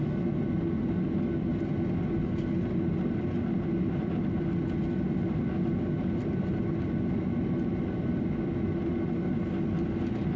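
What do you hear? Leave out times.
Steady drone of a jet airliner's engines at low taxiing power, heard from inside the cabin, with a constant hum of several steady tones over it.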